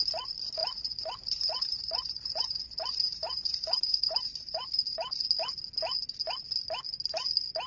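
White-breasted waterhen calling: a monotonous series of short rising notes, about two a second, the bird's lure call. A steady high whine runs underneath and stops just before the calls go on alone near the end.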